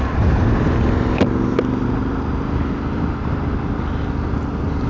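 Yamaha Ténéré 700's parallel-twin engine running as the motorcycle rides along, with two sharp clicks about one and a half seconds in.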